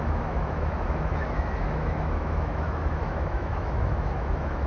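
Steady outdoor din of a large crowd and road traffic, with a low, constant rumble underneath.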